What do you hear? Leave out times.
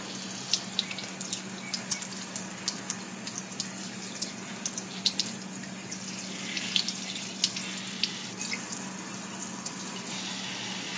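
Water running steadily from a gooseneck faucet into a sink, splashing over a newborn's head as his hair is rinsed and washed, with a steady low hum underneath.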